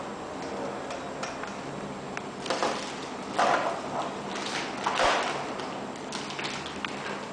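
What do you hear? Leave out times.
Unpacking handling noise: parts and plastic packaging set down and moved on a tile floor, giving a string of separate knocks, taps and crinkles.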